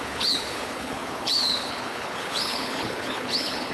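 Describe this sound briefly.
A bird calling over and over.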